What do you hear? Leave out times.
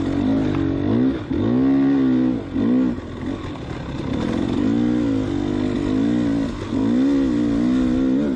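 Dirt bike engine revving up and down over and over, its pitch rising and falling with the throttle, with short dips where the throttle is closed.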